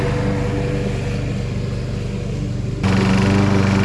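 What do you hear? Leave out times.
Petrol walk-behind rotary lawn mower running steadily as it mows grass, its engine note growing fainter and louder again as it moves away and back.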